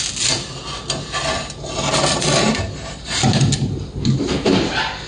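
Light clicks, knocks and rubs of a nonstick frying pan being handled and shifted on a glass-top electric stove, with a brief squeak near the end.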